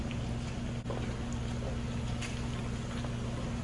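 A steady low hum and hiss from the stove area, with a few faint light knocks as chiles and garlic cloves are set into a pan.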